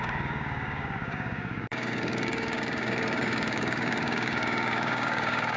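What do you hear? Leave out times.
Single-cylinder diesel engines of two-wheel walking tractors running steadily while they pull loaded trailers, the sound changing abruptly at a few points.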